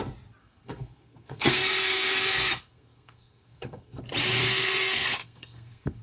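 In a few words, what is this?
power drill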